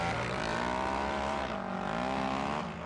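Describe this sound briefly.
ATV and sand rail engines revving hard under load on a steep sand dune climb, their pitch rising and falling again and again.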